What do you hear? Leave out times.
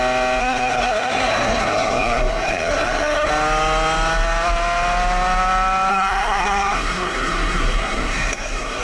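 Yamaha KT100 100cc two-stroke kart engine heard on board, its pitch climbing steadily under acceleration.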